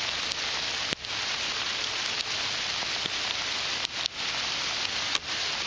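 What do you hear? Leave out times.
Steady rain falling on the water and the boat, a dense even hiss.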